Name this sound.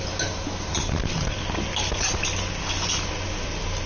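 utensils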